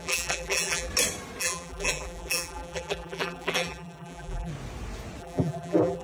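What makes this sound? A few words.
metal mould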